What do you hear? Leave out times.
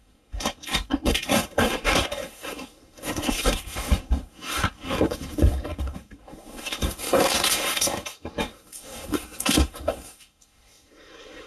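A cardboard shipping box being opened by hand: packing tape ripped and cut.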